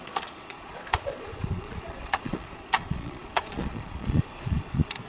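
Metal chopsticks clicking and tapping against a stainless steel pot, a sharp click every second or so, over the low churning of water driven round by a small battery-powered flowing-somen machine.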